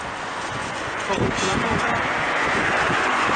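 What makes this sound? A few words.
voices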